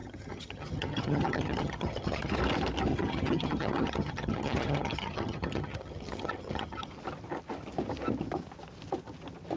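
Bullock cart drawn by an ox along a dirt track: the wooden cart rattling and its wheels rumbling, mixed with the ox's hoof steps. About six seconds in the rumble drops away, leaving quieter, spaced hoof steps and knocks.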